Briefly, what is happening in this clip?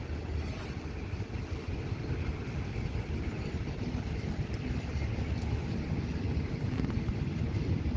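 Passenger train rolling slowly along the track, heard from an open carriage window: a steady low running noise of wheels and carriage that grows louder as it goes.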